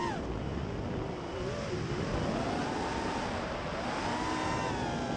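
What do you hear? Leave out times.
FPV quadcopter's brushless motors and propellers whining, the pitch rising and falling with the throttle over a rush of air.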